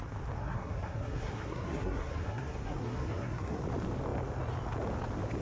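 Loud, steady wind buffeting the microphone of a camera on an inflatable tube towed at speed, with water rushing and spraying past the tube.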